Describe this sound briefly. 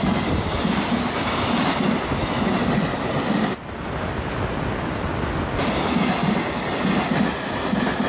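JR Freight EF210 electric locomotive and its container wagons passing along the track. It begins with a steady whine as the locomotive approaches.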